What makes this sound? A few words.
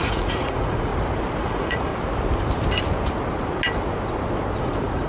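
ferro rod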